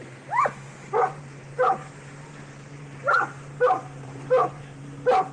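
A dog barking: about eight short, sharp barks, with a pause around two seconds in. A boat engine idles with a low, steady hum underneath.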